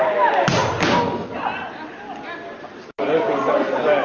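Voices of players and spectators calling out at a football match, with two hard thuds close together under a second in, the ball being struck. The sound drops out for an instant near the end, then the voices return.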